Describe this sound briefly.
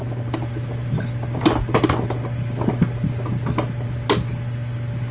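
Irregular plastic clicks and taps from a baby's hands working the buttons and lever on a plastic ride-on toy, about a dozen spread unevenly.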